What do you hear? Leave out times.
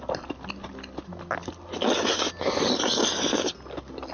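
Close-miked chewing of a mouthful of mixed rice and braised pork: a run of small wet clicks and crunches.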